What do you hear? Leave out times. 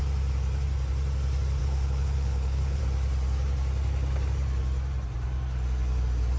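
Truck engine running steadily while driving, heard from inside the cab as a loud low drone.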